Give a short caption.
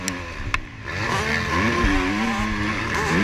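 Motocross dirt bike engine heard up close from a helmet camera, revving up and falling back again and again as the rider works the throttle and gears through a turn and down a straight.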